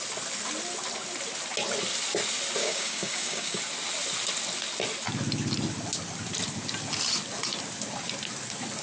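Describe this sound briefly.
Stir-frying in a wok.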